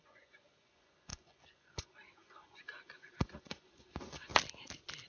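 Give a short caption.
Handling noise from a handheld camera.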